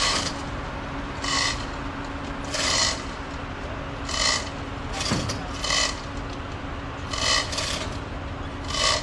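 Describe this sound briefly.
Steady low hum of a docked ferry's engines running.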